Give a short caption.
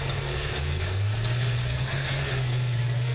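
School bus engines running and revving on a derby arena.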